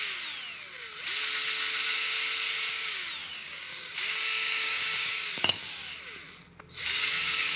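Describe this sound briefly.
Cordless drill driving a twist bit into a wooden board: a few short trigger blips.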